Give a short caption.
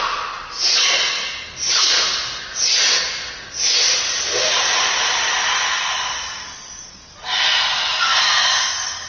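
A woman making loud, rasping breath sounds as a vocal performance.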